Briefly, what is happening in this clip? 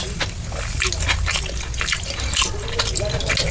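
Close wet squishing and clicking of a hand squeezing water-soaked rice (pakhala) in a steel bowl: many short sharp ticks.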